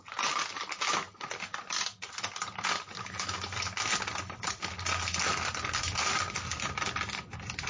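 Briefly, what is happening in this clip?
Clear plastic packaging crinkling and rustling as it is torn open by hand, in quick irregular crackles.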